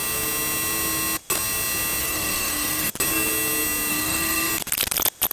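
Philips LatteGo 5400 espresso machine running its brew group cleaning cycle: a steady hum with a thin high whine, cutting out abruptly for an instant about every second and a half, with a few sharp clicks near the end.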